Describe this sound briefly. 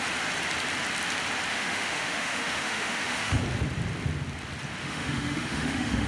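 Steady heavy rain.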